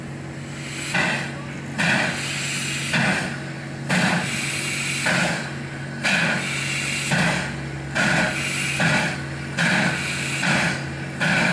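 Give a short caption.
Steam locomotive working.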